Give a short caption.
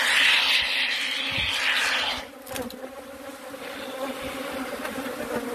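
A swarm of Africanized (killer) honey bees buzzing steadily around the hive.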